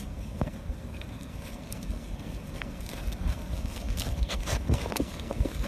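Mudhol hound puppies' paws pattering and scuffing on dry, stony dirt as they run about, with scattered light clicks, getting busier in the second half, and a sharper knock about four and a half seconds in.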